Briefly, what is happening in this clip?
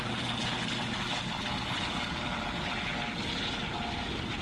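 US Coast Guard MH-65 Dolphin helicopter running, its rotor and twin turboshaft engines giving a steady drone as it hovers and lifts off.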